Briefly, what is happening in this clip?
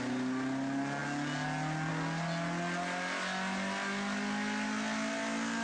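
Ford Escort RS2000 16v's four-cylinder engine on individual motorcycle (Suzuki GSX-R) throttle bodies, run under load on a rolling road and heard at the exhaust.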